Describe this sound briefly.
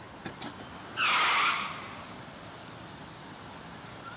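Cars and taxis passing close at low speed, a steady traffic rumble.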